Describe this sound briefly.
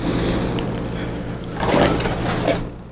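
Cardboard packaging being opened by hand: a box and the GoPro camera box inside it rustling, scraping and snapping, with sharp clicks throughout.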